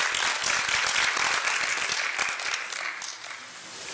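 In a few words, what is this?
applause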